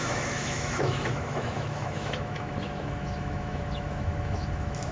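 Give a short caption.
A 711 series electric train standing at the platform, its equipment humming steadily.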